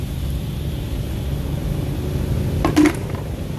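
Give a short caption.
Steady low background rumble.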